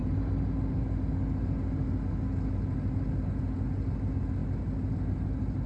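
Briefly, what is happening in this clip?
City bus's engine and tyre noise heard from inside the cabin while it drives at speed: a steady drone.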